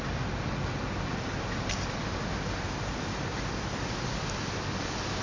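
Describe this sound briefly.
City street ambience.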